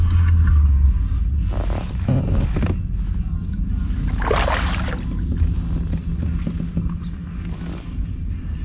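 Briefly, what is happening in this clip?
Water sloshing and splashing around a fishing kayak while a hooked bass is played on rod and line, in short scattered bursts over a steady low hum.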